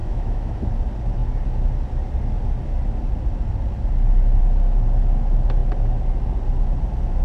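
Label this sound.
car engine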